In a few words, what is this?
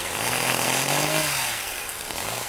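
chainsaw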